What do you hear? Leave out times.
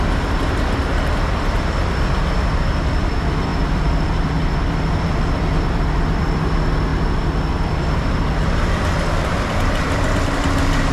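Fire truck engine running steadily.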